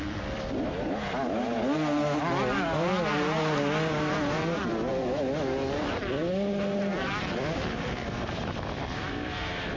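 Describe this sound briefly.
Motocross bike engines heard from a distance, their pitch wavering up and down.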